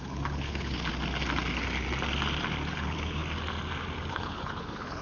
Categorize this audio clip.
Soundscapes > Urban